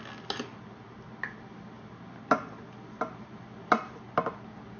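A measuring cup scooping flour from a clear plastic container, knocking against its sides: about eight light, irregular clicks and taps, the sharpest about two and a half and four seconds in.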